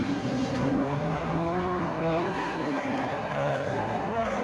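Autocross race car engines running hard, their pitch rising and falling several times as the drivers accelerate and lift off, with a brief sharp drop just before the end.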